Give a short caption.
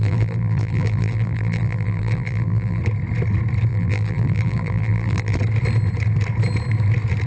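Steady loud rumble of wind buffeting the microphone and tyre noise from a camera carried on a mountain bike being ridden along the trail, unbroken throughout.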